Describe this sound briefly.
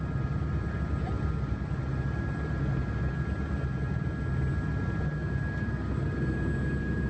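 Helicopter running steadily, heard from inside the cabin: a loud low rotor beat under a steady high whine.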